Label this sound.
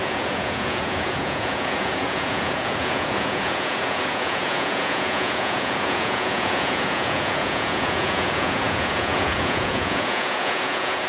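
heavy rain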